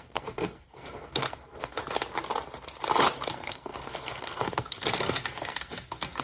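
Kraft paper wrapping being unfolded and handled, crinkling and rustling irregularly with many sharp little crackles.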